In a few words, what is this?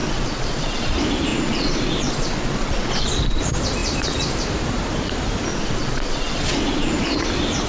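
birds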